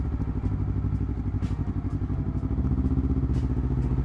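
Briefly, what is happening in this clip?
Honda CBR250RR's parallel-twin engine running through a Villan MV2 aftermarket exhaust at low road speed, the throttle opened and eased a few times so the exhaust note swells and drops. Scattered faint sharp ticks sit over it.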